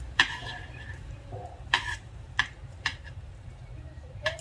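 Metal knitting needles clicking against each other as stitches are worked: about six light, sharp ticks at uneven intervals, a couple with a brief ring.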